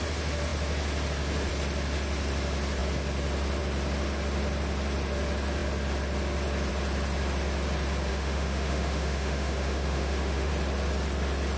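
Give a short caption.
Large log band saw running steadily, its motor and wheels giving a constant deep hum.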